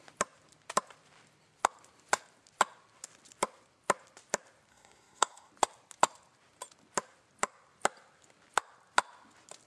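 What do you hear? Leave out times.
Axe chopping at a length of wood held in the hand.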